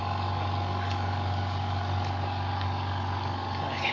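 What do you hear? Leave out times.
Steady electric motor hum from a coal-fired stove's blower equipment.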